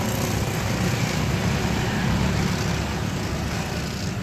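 Steady low rumble of road traffic, with vehicle engines running.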